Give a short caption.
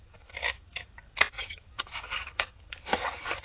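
Small paper snips cutting V-shaped notches out of designer series paper. Short, irregular snips, often several in quick succession, with pauses between cuts.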